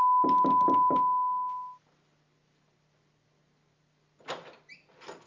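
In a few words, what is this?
door knock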